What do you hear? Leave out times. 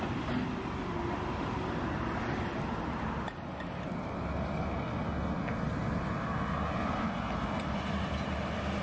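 Heavy diesel trucks driving past, their engines running loud and rising and falling in pitch as they pull along, over general traffic noise.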